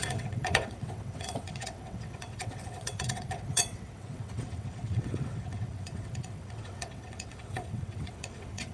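Hand wrench working a U-joint strap bolt loose on a truck's differential pinion yoke: faint, irregular metallic clicks and ticks as the wrench is turned and reset on the bolt, the sharpest at the start, about half a second in and about three and a half seconds in.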